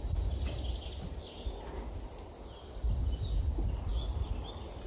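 Outdoor ambience: faint bird chirps over a low, uneven rumble.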